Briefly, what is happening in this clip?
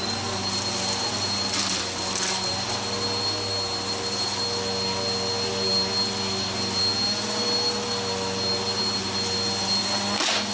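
Bissell upright vacuum cleaner switching on.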